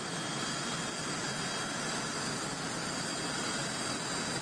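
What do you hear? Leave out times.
Helicopter in cruising flight heard from inside the cabin: a loud, steady mix of turbine engine and rotor noise with a thin high whine running through it.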